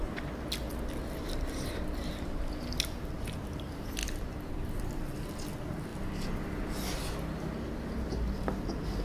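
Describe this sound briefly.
Biting into and chewing a sauce-glazed fried chicken drumstick close to the microphone. Sharp crunches of the crispy coating are scattered throughout.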